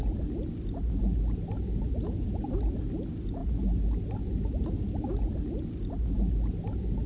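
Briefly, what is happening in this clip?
Underwater ambience.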